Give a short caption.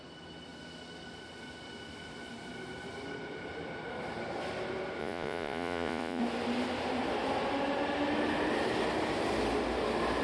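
Tokyu 5050 series electric train pulling away.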